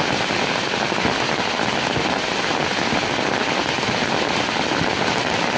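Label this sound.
rain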